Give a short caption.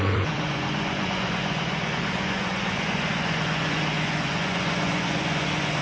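Heavy diesel engines of chip-seal road equipment running steadily at a constant speed.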